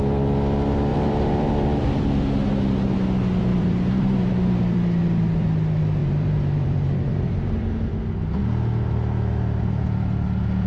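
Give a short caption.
Ducati Diavel motorcycle engine under way over steady wind rush: it runs steadily.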